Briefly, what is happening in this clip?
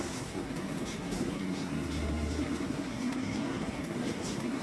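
Marker tip scratching across paper in short, irregular strokes as outlines are inked, over a faint steady hum.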